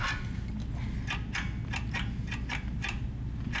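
Irregular sharp clicks and taps, about a dozen, from a hand tool working the throttle-linkage tab at the carburettor of a Tecumseh small engine, bending it so the throttle can reach wide open, over a low steady hum.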